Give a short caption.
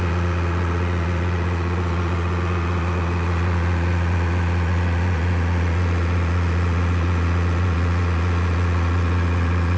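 Mitsubishi MS120 excavator's diesel engine running steadily while the hydraulic boom and grapple are worked.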